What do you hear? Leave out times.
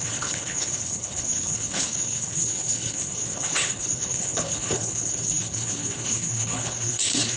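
A pot of pork sinigang broth boiling in a metal wok while vegetables are added and stirred with a metal ladle: scattered clicks and taps.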